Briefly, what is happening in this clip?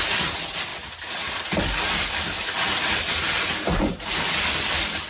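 Rustling and scraping of packaging as a charger is worked out of its box.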